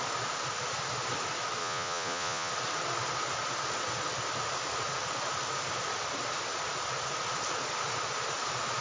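Pieces of semolina cake dough deep-frying in hot oil in a pan: a steady sizzle, with a faint steady tone under it.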